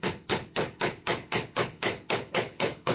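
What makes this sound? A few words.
hammer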